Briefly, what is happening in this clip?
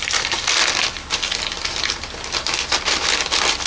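Crinkly wrapper of a trading-card pack being torn open and handled.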